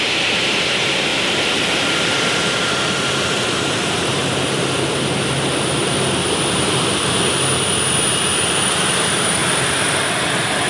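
Boeing RC-135W Rivet Joint's CFM56 (F108) turbofan engines running at taxi power as the jet rolls slowly past: a steady jet rush with a thin high whine that grows stronger past the middle and then eases.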